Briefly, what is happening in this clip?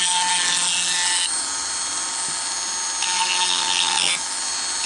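Handheld rotary tool running steadily with a small sanding bit.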